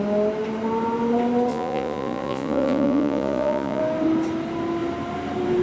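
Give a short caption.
DB Class 425 electric multiple unit accelerating, heard from the driver's cab.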